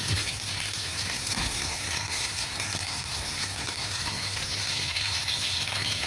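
Zander fillets wrapped in potato strands frying in hot neutral oil and butter in a pan: a steady sizzle full of fine crackling.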